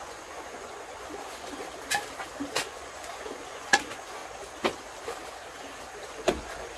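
A handful of short, sharp clicks and knocks at irregular intervals, the loudest about four seconds in, over a faint steady hiss.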